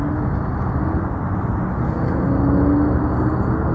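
Steady low rumble of outdoor background noise with no clear events, with a faint wavering pitched sound in the middle.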